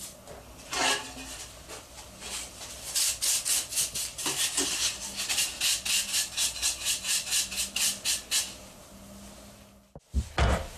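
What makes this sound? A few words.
knife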